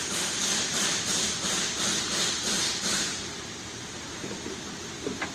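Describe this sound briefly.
Loud hissing blasts of a pressurised jet in two runs.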